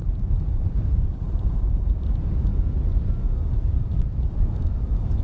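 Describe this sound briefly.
Steady low rumble of a distant jet airliner's engines as it rolls on the runway.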